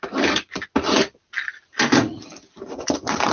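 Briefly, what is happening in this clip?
Trading-card box and packs being handled and opened: irregular rustling, crinkling and tearing of wrapper and cardboard.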